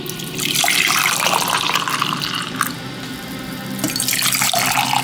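Coffee poured from a glass carafe into a ceramic mug, then into a second mug: two stretches of a splashing liquid stream with a short pause between them.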